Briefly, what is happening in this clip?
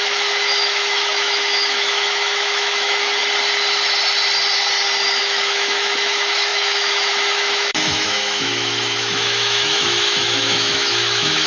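Handheld rotary carving tool with a small burr bit grinding into wood, its motor holding a steady whine over the scratchy noise of the cut.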